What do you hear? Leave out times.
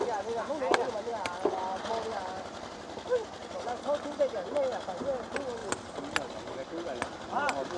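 Hand hammers striking rock as stones are broken into gravel by hand.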